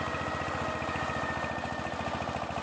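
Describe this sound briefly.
Single-cylinder diesel engine of a two-wheel power tiller running steadily under load as it works the field, with a rapid, even knocking beat. A few steady high whining tones sit over the knocking.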